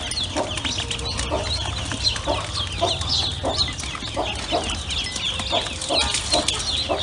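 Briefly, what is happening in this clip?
A flock of Pekin ducklings peeping continuously, many short high-pitched peeps overlapping without a break.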